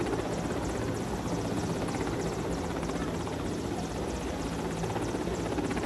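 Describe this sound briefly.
Mil Mi-17-type military helicopter hovering, its main and tail rotors and twin turbine engines running with a loud, steady drone.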